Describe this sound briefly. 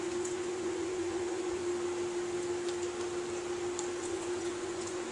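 A fan running steadily: an even rushing noise with a constant mid-pitched hum, and a few faint light clicks over it.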